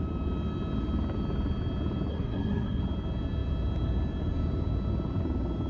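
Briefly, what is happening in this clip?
Helicopter turbine engine and rotor running at full power through takeoff, heard from aboard: a steady, loud, deep rumble under several steady high-pitched turbine whines.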